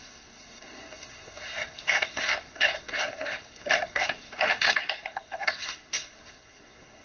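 Steel sheep shear blades (combs and cutters) clinking and clattering against each other and the table as they are handled: an irregular run of light metallic clinks lasting about four seconds, loudest near the middle.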